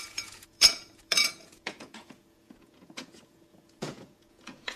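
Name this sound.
ice and coffee maker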